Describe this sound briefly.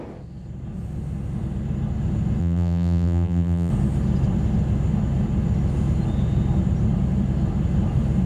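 Renfe diesel locomotive on a Talgo train with its engine running in a steady low drone.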